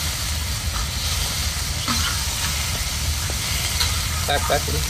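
Chicken legs sizzling as they fry in a large wide pan over a wood fire, stirred with a metal slotted spatula. A few sharp clicks of the spatula against the pan come near the end.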